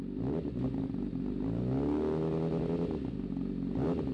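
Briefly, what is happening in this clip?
Honda CBR600F inline-four with decat downpipes and an Akrapovic exhaust starting up and idling steadily.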